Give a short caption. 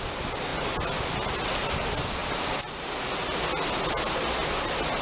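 Hurricane rain and wind: a loud, steady hiss of heavy rain.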